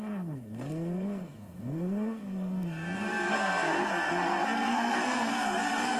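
Opel Corsa rally car's engine revving hard, its pitch dropping and climbing again twice in quick succession, then holding a high, steady note. A rushing hiss joins it about two and a half seconds in.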